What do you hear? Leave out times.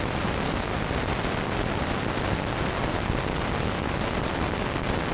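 Steady hiss with scattered faint clicks and crackles: the noise floor of an old film soundtrack with no programme sound on it.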